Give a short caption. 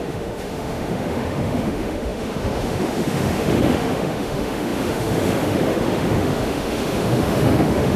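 Ocean surf breaking on a beach.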